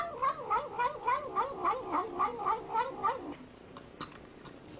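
Domestic cat yowling in a quick run of about a dozen short, wavering calls, three or four a second. The calls stop after about three and a half seconds.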